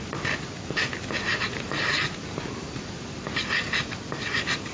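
Pencil writing numbers on graph paper: short scratching strokes and light taps of the tip, with a brief pause about halfway.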